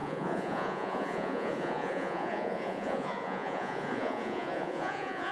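Many students talking at once, a steady classroom chatter of overlapping voices with no single voice standing out.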